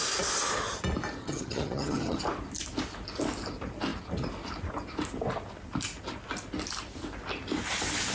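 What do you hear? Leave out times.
Close-up mouth sounds of someone eating rice and spicy sardines by hand: soft, wet chewing and small smacking clicks.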